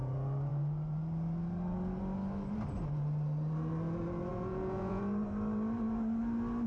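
Yamaha R1 inline-four motorcycle engine in a classic Mini, heard from inside the cabin, accelerating with a steadily rising pitch. A gear change about three seconds in drops the pitch briefly before it climbs again.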